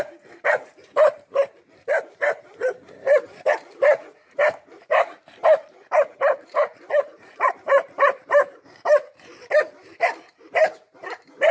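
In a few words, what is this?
dog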